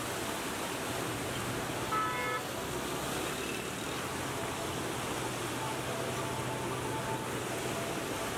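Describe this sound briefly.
Muddy floodwater of the Sutlej rushing and churning through and past a barrage: a loud, steady rush.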